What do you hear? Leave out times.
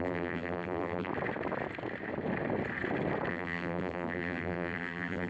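Wind buffeting the microphone of a handheld camera on a moving bicycle: a rushing noise that surges and eases unevenly.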